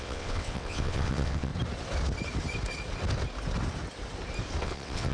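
Extreme wind gusting hard over the microphone: a loud, low rumbling rush that surges and eases with each gust.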